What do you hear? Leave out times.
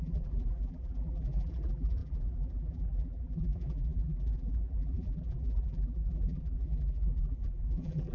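Car driving on a wet road: a steady low rumble of engine and tyres.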